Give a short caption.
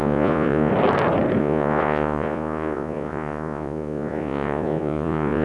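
F-35A Lightning II fighter jet's engine, a continuous rumble with crackle.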